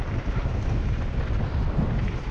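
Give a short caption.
Wind buffeting the microphone over the rush and rattle of a mountain bike descending rough, rocky trail at speed: a loud, steady low rumble with irregular scraping from the tyres.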